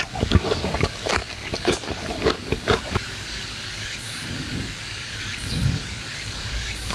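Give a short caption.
Close-miked eating sounds: crunchy, clicking chewing of roast lamb and crisp raw vegetables.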